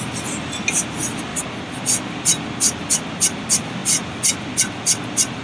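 Damp sponge rubbed in short, quick strokes along the rim of a clay pot, wiping off excess glaze: a faint scratchy swish about three times a second.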